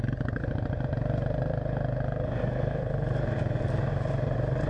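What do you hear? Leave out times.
Enduro motorcycle engine running continuously, its revs rising and falling again and again under changing throttle.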